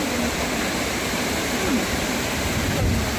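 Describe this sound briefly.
Steady rushing noise of a waterfall.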